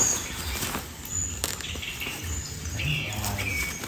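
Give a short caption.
A cat scrabbling and batting inside a crinkly pop-up fabric play tunnel, giving scattered rustles, crackles and sharp taps, a few of them louder, with several short high chirps in between, over a low steady hum.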